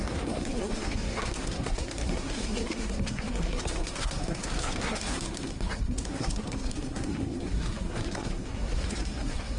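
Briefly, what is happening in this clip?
Mountain bike rattling and clattering over a rough dirt trail at speed: a dense, continuous run of knocks and clicks over a loud low rumble.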